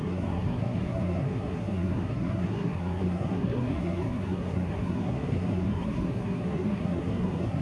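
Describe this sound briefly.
Steady, low marine diesel engine drone with a constant hum.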